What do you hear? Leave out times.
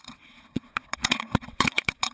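Handling noise from a GoPro HERO2 camera strapped to a running dog: constant irregular knocking, scraping and rattling as the camera jolts and rubs with the dog's movements.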